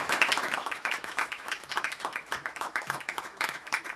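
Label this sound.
applause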